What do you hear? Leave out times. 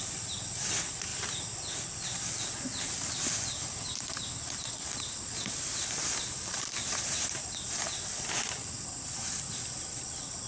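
Steady high-pitched drone of insects.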